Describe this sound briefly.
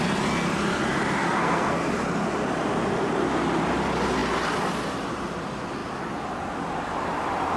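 Tosaden streetcar running, a steady rumble of motors and wheels on the rails that swells and eases.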